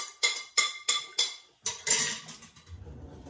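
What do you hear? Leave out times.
Spoons clinking against plates during a meal.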